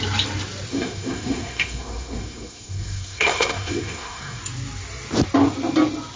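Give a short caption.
Steel slotted spoon clanking against a steel kadai and a steel plate as fried pakoras are lifted from the oil and tipped out.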